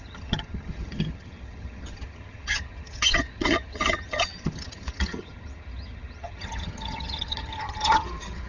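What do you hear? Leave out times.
Metal camp gear being handled around a small folding gas stove: irregular clusters of sharp clicks and clinks as its legs and fittings are set up.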